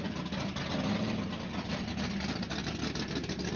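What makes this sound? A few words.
drag car engine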